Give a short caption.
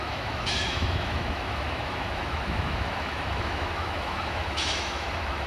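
Class 060-DA diesel-electric locomotive's Sulzer 12LDA28 engine running with a steady low rumble as it pulls away.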